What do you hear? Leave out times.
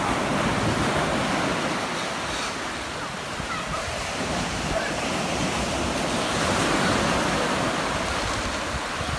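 Surf breaking and washing up a sandy beach.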